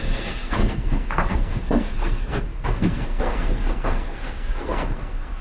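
Footsteps crunching over loose rock rubble on a mine floor: a string of short, irregular crunches and clicks.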